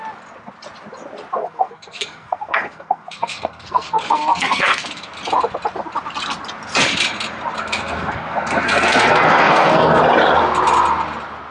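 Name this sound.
rooster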